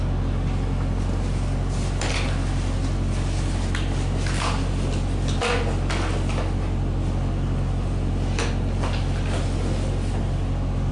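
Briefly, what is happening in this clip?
A steady low machine hum with a few clicks.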